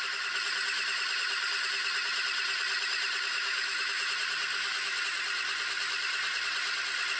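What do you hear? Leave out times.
The small DC motor and belt drive of a homemade, USB power-bank-powered scroll saw running steadily, a constant high whirring over a steady hum.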